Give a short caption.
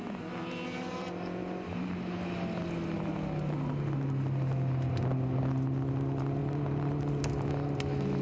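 Citroën Saxo VTS 1.6-litre 16-valve four-cylinder engine heard from inside the cabin under hard track driving.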